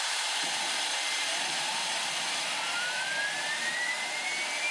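Homemade turbocharger jet engine running with a loud, steady rushing noise and a whine that climbs steadily in pitch from about one and a half seconds in as the turbine speeds up.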